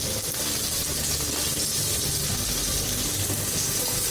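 Raw potato chunks sizzling steadily as they fry in butter in a frying pan, with a few light clicks of metal tongs turning them.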